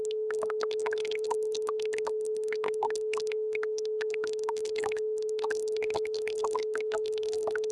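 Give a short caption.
An isochronic tone at one steady pitch, a little below 500 Hz, laid over the trickling and bubbling of a babbling brook.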